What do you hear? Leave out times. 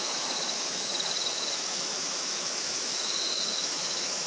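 Insect chorus: a steady high-pitched shrill, with one insect chirping in short runs that start and stop over and over.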